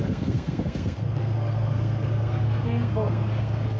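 Unsteady low noise, then about a second in a steady low engine hum sets in and holds, with faint voices in the background.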